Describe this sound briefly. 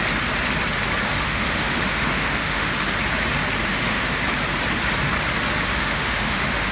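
Steady outdoor background noise, an even hiss.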